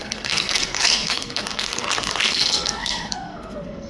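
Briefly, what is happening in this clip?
Clear plastic candy wrapper crinkling and tearing as it is pulled open by hand.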